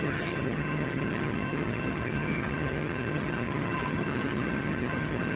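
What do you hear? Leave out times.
BNSF freight train's cars rolling steadily past: a continuous rumble of steel wheels on rail with some clickety-clack. A few steady high-pitched tones ring through it.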